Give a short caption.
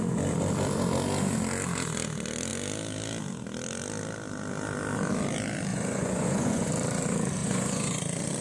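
Several racing karts with Tillotson 196R single-cylinder four-stroke engines running on alcohol, running hard in a pack.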